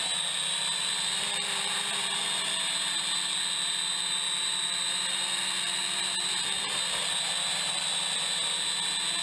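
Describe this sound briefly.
Hexacopter's six electric motors and propellers running steadily in flight, heard from on board the craft: a constant high whine over a steady hum.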